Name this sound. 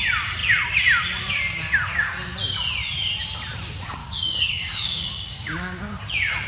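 bird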